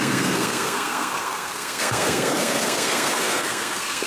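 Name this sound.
surf noise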